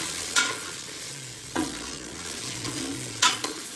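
A metal spoon stirs a thick meat curry in a metal pot while the curry sizzles and cooks. The spoon gives three sharp clinks against the pot, one to two seconds apart.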